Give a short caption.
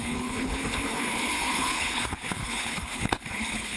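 Race motorcycle engine at speed, its pitch climbing and dropping back several times with the throttle, with heavy wind buffeting the onboard microphone.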